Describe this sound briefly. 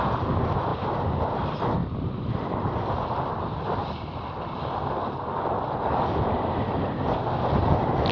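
Strong wind buffeting the microphone on a Laser Radial dinghy sailing in 25–35 knot winds, mixed with the rush and splash of choppy water and spray along the hull.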